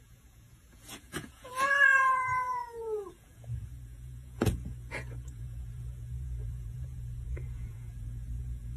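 A domestic cat gives one long, drawn-out meow about two seconds in, dropping in pitch as it ends. After it come a sharp click and a steady low rumble.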